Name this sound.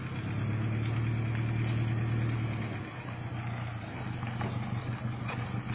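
van engine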